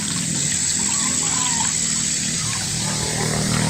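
Water trickling along a small irrigation ditch under a low steady hum, with a couple of faint short chirps about one and a half seconds in.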